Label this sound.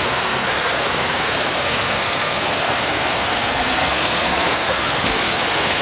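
waterfall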